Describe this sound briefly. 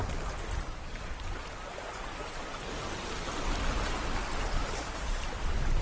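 Wind buffeting the microphone over the steady wash of sea waves on rocks.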